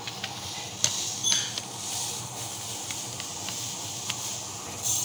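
Dry idli rava (coarse rice grits) pouring from a plastic packet into a steel tumbler, a grainy hiss, with a few clicks from the packet and tumbler and a louder rush near the end.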